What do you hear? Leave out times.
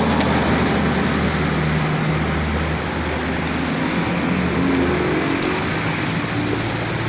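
Distant road traffic.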